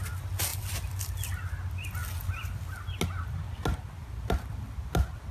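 A heavy carved wooden club striking the top of a sharpened green-wood stake, driving it into dirt: five sharp knocks about two-thirds of a second apart, starting about halfway in.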